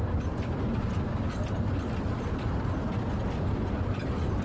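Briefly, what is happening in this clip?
Small narrow-gauge steam locomotive under way, heard from close behind its cab: a steady running noise with irregular clicks and clanks from the running gear and the wheels on the 610 mm gauge track.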